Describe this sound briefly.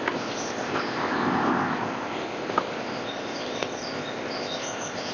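Outdoor ambience.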